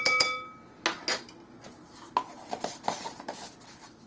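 A measuring spoon tapped several times in quick succession against the rim of a mixing bowl, each tap ringing briefly. After that come lighter clicks and rubbing as the plastic lid is handled and pressed back onto a tub of baking powder.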